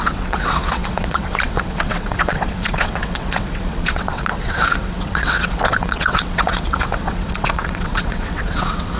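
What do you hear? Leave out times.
Shih Tzu biting and chewing watermelon held out by hand: a quick, irregular run of moist crunches and mouth clicks.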